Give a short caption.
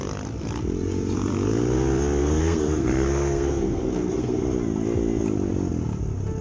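Kawasaki KLX dirt bike's single-cylinder four-stroke engine running under way.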